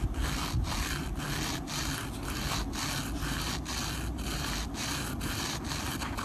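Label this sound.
sandpaper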